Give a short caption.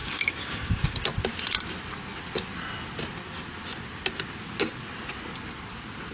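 Irregular metallic clicks and clinks of a wrench working the drive-belt tensioner in a Jaguar XJR 4.0 engine bay as the tensioner is released to take the belt off.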